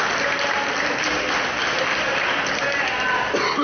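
Audience clapping and cheering, a dense crowd noise with voices mixed in.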